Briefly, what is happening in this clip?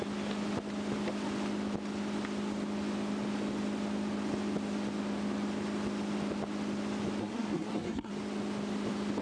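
Tow boat's engine running steadily under load while pulling a wakeboarder, a constant loud drone heard from on board, with wind and rushing water noise over it.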